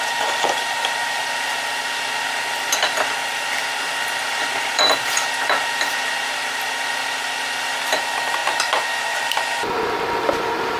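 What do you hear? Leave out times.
Inverter welder used as the power supply for a small electric furnace, running with a steady fan noise and a high electrical whine, with scattered clicks and knocks.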